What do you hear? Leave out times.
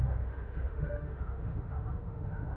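A vehicle on the move: a steady low rumble of engine and road noise, with indistinct voices above it.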